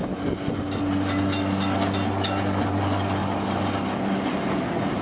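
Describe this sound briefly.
Vintage electric tram passing close by: a steady low hum under the rumble of the wheels on the rails.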